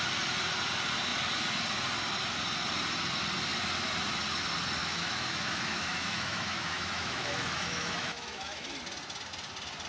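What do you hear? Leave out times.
Ride-on miniature railway locomotive hauling passengers along the track, with a continuous mechanical running and clatter.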